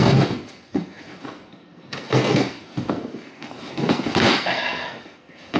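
A long cardboard shipping box being opened by hand: packing tape cut and cardboard scraped and rustled in several short bursts, with a sharp click about four seconds in.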